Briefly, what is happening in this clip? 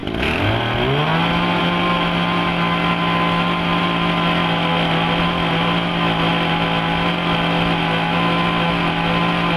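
Kawasaki 27cc two-stroke brush cutter engine running.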